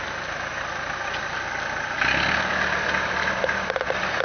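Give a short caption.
Massey tractor engine running steadily while the tractor drives and tows.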